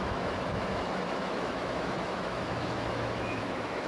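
Class 701 electric multiple unit standing at the platform, its onboard equipment giving a steady low hum over a constant rushing noise.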